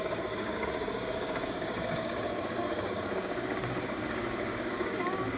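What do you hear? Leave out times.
Homemade electric spinning wheel (e-spinner) running steadily, its electric motor driving the spinning flyer and bobbin as yarn winds on, giving a constant mechanical hum.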